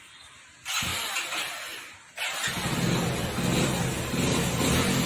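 Hero Splendor Plus's single-cylinder four-stroke engine being started for the first time after reassembly: a short spell of cranking, then it fires up about two seconds in and keeps running.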